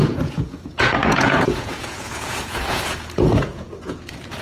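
Cardboard shipping box being torn open by hand: a few sharp knocks at the start, a loud rip of tape and cardboard about a second in, another sharp knock a few seconds later, and a plastic bag rustling as it is pulled from the box near the end.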